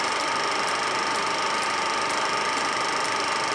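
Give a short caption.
Film projector running: a steady mechanical whirr with a couple of fixed high whining tones, unchanging throughout.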